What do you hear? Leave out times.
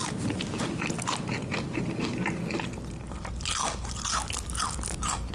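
Close-up eating sounds: a string of short, sharp crunches from biting and chewing crinkle-cut fries and freshly fried chicken, with soft chewing between the bites.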